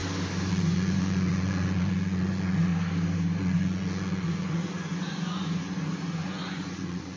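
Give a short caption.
HRB-1200 single facer corrugated cardboard rewinder line running: a steady, loud machine hum with several low drone tones under a noisy whirr.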